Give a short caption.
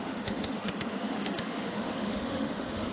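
G-scale model freight train rolling along garden railway track: a steady rumble of small wheels on rails.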